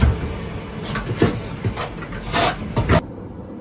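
Small kitchen handling sounds: a few short knocks and clicks, then brief crinkling rustles as a packaged bag of ground coffee is picked up, stopping a little before the end.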